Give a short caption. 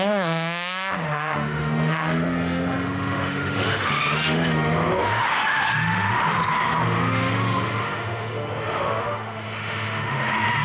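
Car engine revving hard up and down while drifting, with the tyres squealing and skidding as they spin and smoke.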